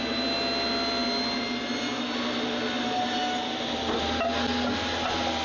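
Craftsman table saw running, its blade ripping a 2x4 lengthwise and then spinning free once the piece is through. There is a single knock about four seconds in.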